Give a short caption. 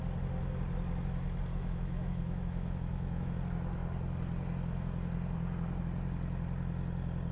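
2020 Yamaha YZF-R6's inline-four engine running at low speed in slow traffic.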